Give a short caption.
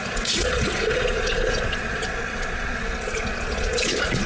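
Bathroom sink tap running steadily into the basin.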